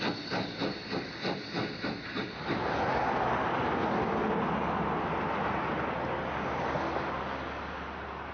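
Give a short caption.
Essex Terminal Railway No. 9 steam locomotive working hard.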